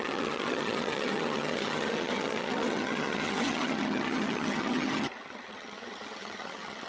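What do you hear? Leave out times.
Steam locomotive hauling a train: a steady, loud rush of exhaust and running noise.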